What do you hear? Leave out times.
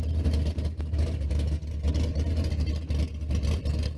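1966 Chevrolet Chevelle drag car's engine.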